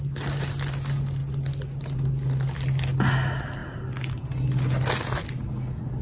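Soft, irregular rustling and crinkling of fingers handling a small Santa ornament with a fluffy cotton beard and felt hat, over a steady low hum.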